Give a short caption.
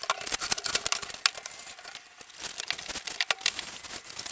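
Cordless drill driving drywall screws into gypsum board.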